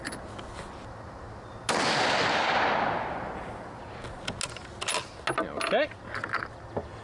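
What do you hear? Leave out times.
Riflescope elevation turret clicking as it is dialed up 1.5 mils.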